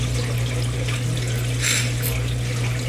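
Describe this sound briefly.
Steady running, trickling water over a constant low electrical hum.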